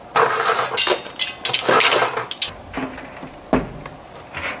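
A roller blind being pulled up by its plastic bead chain: three rattling, rolling bursts in quick succession. About three and a half seconds in comes a single sharp knock as the window frame is handled.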